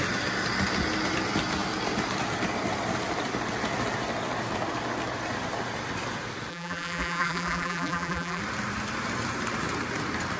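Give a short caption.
Märklin HO model trains running on the layout.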